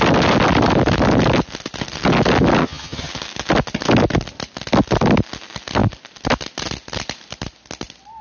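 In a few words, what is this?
firework fountain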